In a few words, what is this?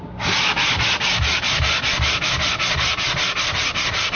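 sanding block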